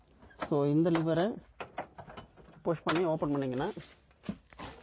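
A man talking, with sharp clicks and knocks from the seat's metal clamp latches being released and the seat lifted up to open the engine bay underneath.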